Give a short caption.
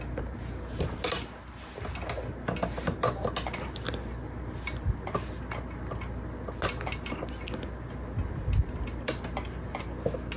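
WS2811 pixel bulbs being pressed by hand into 3D-printed plastic clips on a plastic spiral-tree frame: irregular small plastic clicks and handling rattles, with three sharper snaps spread through.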